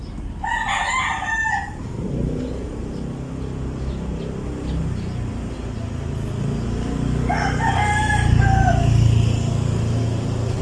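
Rooster crowing twice, about seven seconds apart, each crow lasting a second or two and dropping at the end. A low rumble runs under the later part.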